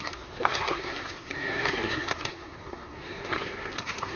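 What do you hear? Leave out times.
Water sloshing, splashing and dripping as a mesh fishing keepnet is lifted out of the lake, with scattered small clicks and knocks.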